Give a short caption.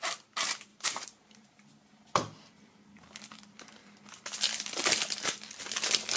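Plastic shrink-wrap being slit with a knife and peeled off a CD jewel case, crinkling and tearing.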